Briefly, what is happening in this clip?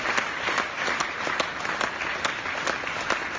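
Audience applauding.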